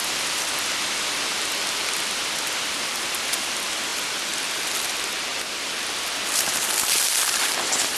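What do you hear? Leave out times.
Steady rain-like hiss of wind through the leaves of the surrounding trees.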